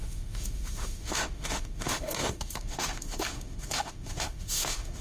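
Hands squishing and turning raw catla fish pieces coated in spice powder in a steel bowl: irregular wet squelches and sharp clicks against the metal.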